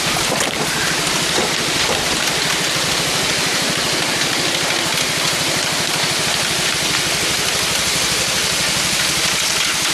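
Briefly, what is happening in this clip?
Small engine of a 7½-inch-gauge riding locomotive idling steadily with a rapid, even throb.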